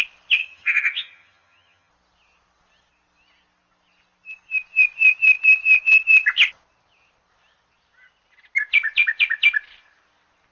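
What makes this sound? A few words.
hornbill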